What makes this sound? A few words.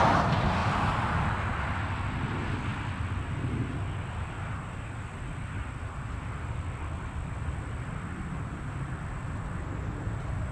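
traffic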